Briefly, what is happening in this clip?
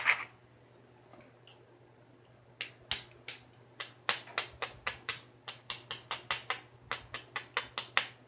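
Georgetown flint biface being worked at its edge.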